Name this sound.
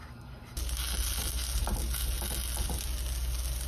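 frying food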